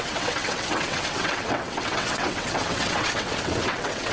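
Mined dirt and rubble from a gold mine pouring and sliding, a steady dense hiss of countless small stones clattering against each other.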